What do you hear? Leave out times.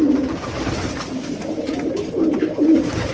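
Domestic pigeons cooing over and over, low coos overlapping one another without a break.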